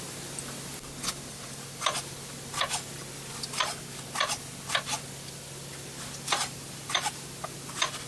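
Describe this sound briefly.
Kitchen knife slicing strawberries against a wooden cutting board.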